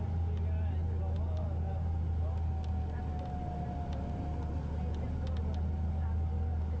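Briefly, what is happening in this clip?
Bus engine and drivetrain heard from inside the cabin while driving: a steady low drone with a thinner whine above it that drifts slowly in pitch.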